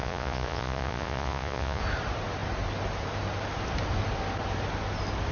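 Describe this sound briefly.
Outdoor forest ambience: a steady low hiss and rumble with a few faint, brief bird chirps.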